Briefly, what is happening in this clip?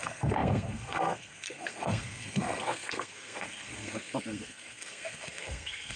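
Men's voices calling out over scattered knocks and bumps of wooden planks as a raft ferry is worked across a river.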